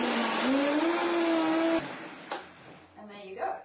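Vitamix blender motor running and whirring through hot roasted tomato soup, its pitch rising about half a second in as the speed is turned up. It cuts off suddenly about two seconds in.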